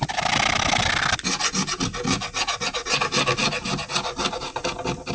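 Hand sanding with 60-grit sandpaper along a bare wooden oar strip, a steady rasping rub, stripping old glue and roughening the wood so epoxy can key in. From about one and a half seconds in until near the end it turns into a rapid chattering scrape as a blade scraper is drawn along the wood.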